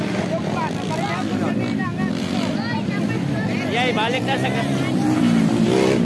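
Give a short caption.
Motocross dirt bike engines revving as the bikes race past, the pitch rising and falling with throttle and gear changes.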